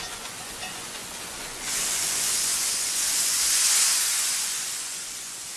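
A soft rushing hiss of outdoor ambience swells in about one and a half seconds in, peaks near the middle and fades away again.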